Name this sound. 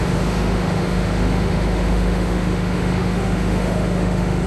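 traffic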